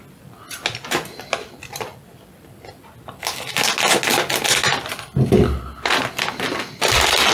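Plastic foil LEGO Minifigures blind bag crinkling as it is handled and cut open with scissors. A few faint ticks at first, then steady crinkling from about halfway through, loudest near the end.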